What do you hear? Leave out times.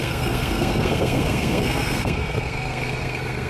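Fire brush truck engines running: a steady low hum.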